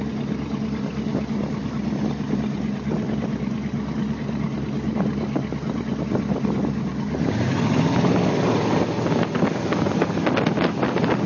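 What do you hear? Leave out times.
Motorboat engine running steadily.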